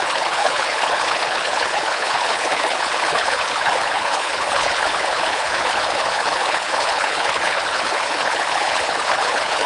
Soundscapes > Nature
Babbling brook 2
The sound of a stream in northern Sweden flowing quite heavily.
brook, nature, relaxing